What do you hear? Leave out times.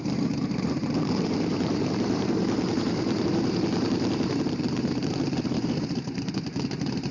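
A methanol-fuelled 470-cubic-inch big-block Chevrolet V8 in a supermodified race car idles loudly through open header pipes.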